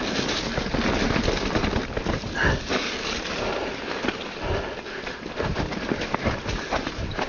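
Mountain bike descending a rough dirt trail at speed: steady wind and tyre noise with frequent rattles and knocks from the bike over roots and stones.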